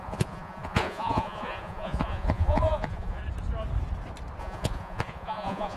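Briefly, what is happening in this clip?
Footballs being kicked and hitting gloves, ground and net during a goalkeeper save drill: sharp single thuds scattered through, with short shouted calls in between.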